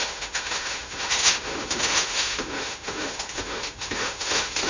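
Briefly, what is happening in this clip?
A knife chopping cilantro finely in quick, repeated strokes.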